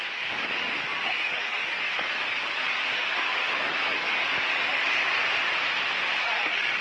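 Old film soundtrack dominated by a steady heavy hiss, with faint street noise and distant voices of a flooded street underneath.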